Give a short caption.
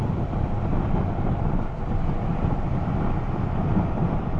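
A 2016 Yamaha XSR900's three-cylinder engine running at a steady cruise, heard on board the moving bike and mixed with rushing wind on the microphone.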